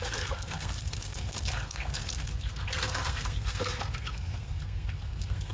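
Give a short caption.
Wet cast net and fish being handled on mud: water trickling and dripping, with irregular small wet clicks and rustles over a steady low rumble.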